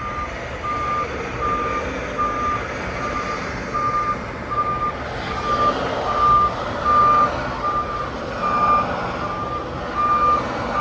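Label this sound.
reversing alarm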